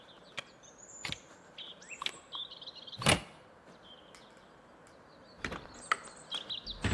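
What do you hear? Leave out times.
A plastic card worked into a door jamb to slip the latch.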